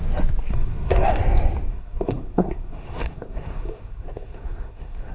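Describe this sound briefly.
Hand screwdriver driving a screw through a plastic thermostat backing plate into a drywall anchor.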